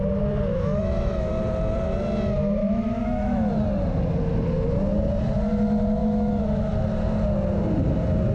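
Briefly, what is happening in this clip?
FPV racing quadcopter's brushless motors and propellers whining, picked up by the onboard camera, several tones at once rising and falling in pitch as the throttle changes.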